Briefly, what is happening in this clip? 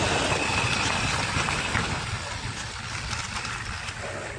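Homemade electric kick scooter's DC motor whining as it drives the rear wheel, the pitch rising and falling with speed, over the rumble of the small wheels on concrete.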